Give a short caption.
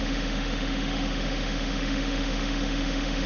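John Deere 1025R compact tractor's three-cylinder diesel engine starting and running at a steady speed.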